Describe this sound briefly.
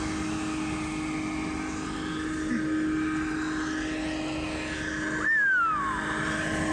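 Forage harvester chopping maize with a tractor and trailer running alongside: a loud, steady engine drone with a constant hum.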